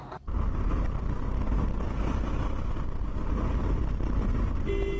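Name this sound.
car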